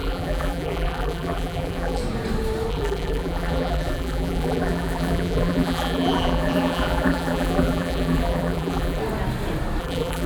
Dajia Jenn Lann Temple, Dajia District - Walk in the temple inside
Walk in the temple inside
Dajia District, 順天路156巷29號, 19 January 2017, 10:58